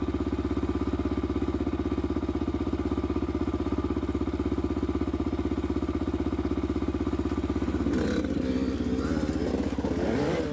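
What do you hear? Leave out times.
Dirt bike engine idling steadily.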